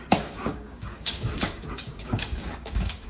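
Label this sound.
animal footsteps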